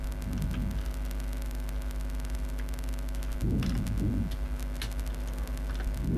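Steady low electrical hum on the recording microphone, with a few faint computer-keyboard key clicks as a CSS value is typed, and soft low mumbles three times.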